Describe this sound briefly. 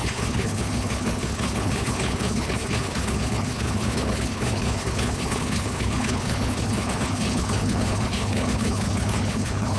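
Ride-on garden tractor's air-cooled twin-cylinder engine catching at the turn of the key and settling into a steady idle. The rebuilt engine runs after standing for a year.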